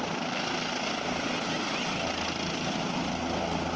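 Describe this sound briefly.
Helicopter running on the ground with its rotor turning: a steady turbine whine and rotor beat.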